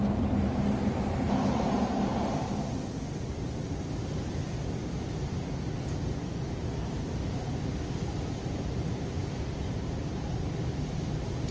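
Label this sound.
workshop hum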